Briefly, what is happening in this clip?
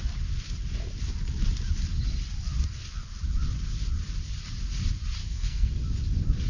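A person whistling one long call note to bring in a bison herd.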